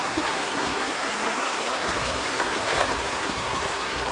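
A small stream running, a steady rush of water.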